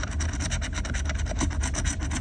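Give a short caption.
A paper scratch-off lottery ticket having its latex coating scraped off with a round scratcher.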